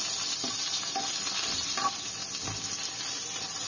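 Eggplant (brinjal) pieces sizzling steadily as they fry in hot oil in a nonstick pan, with a few light touches of a metal spoon as they are turned.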